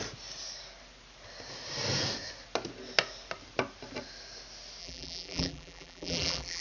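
A doll being pushed into a cluttered drawer, with rubbing and rustling against the things inside and a quick run of about five sharp clicks and knocks in the middle.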